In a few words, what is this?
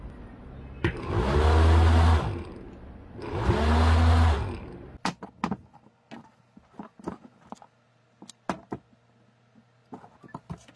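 whoosh and handling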